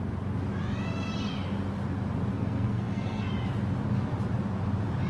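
A cat meowing three times, high-pitched calls that each rise and fall, about two seconds apart, over a steady low hum.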